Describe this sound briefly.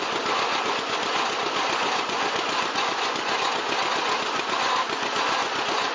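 John Deere 60 tractor's two-cylinder engine running steadily while driving along, a continuous even run of exhaust pulses.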